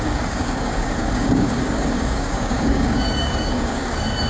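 Class 150 Sprinter diesel multiple unit idling at a platform with a steady low rumble. From about three seconds in, a high beep sounds roughly once a second, typical of the train's door warning.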